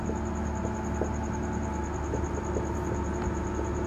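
Steady background hum and hiss with a faint, pulsing high tone, and light faint ticks every half second or so.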